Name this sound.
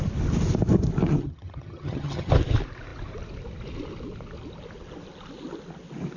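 wind noise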